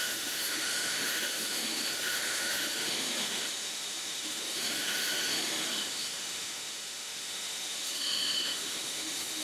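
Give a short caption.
A handful of sharp separate clicks and knocks, typical of spring clamps being taken off a glued knife handle and set down.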